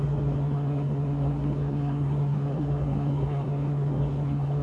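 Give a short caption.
A steady low mechanical hum, like a small motor or fan running, over a faint even hiss.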